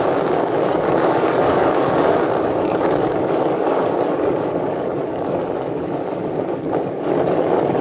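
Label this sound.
wind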